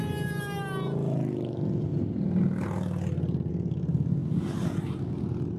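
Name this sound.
motorcycle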